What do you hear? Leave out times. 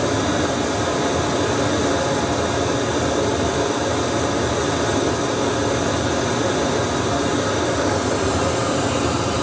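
Pink-noise test signal played through a subwoofer and full-range PA speakers together, a steady full-range hiss with strong low end, used to check phase alignment between sub and tops.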